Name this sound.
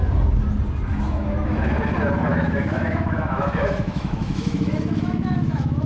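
bus engine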